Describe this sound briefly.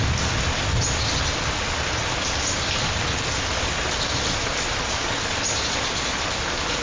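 Steady rainfall with scattered distinct drops pattering on a surface.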